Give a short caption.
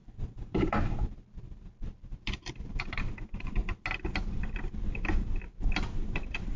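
Screwdriver driving small screws into a plastic trackball housing, with plastic parts being handled.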